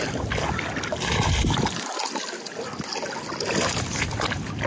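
A hooked bass splashing and thrashing at the water's surface as it is reeled in and lifted out onto the bank, loudest about one and a half seconds in.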